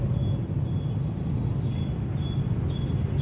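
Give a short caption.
Street traffic: a steady low rumble of motorbike and car engines going by.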